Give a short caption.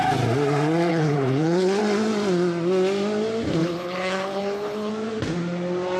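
Rally car engines at high revs through hairpins. The revs fall and climb again several times.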